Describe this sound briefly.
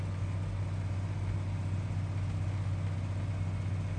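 Farm tractor engine running steadily under way on a gravel road, heard from inside the cab.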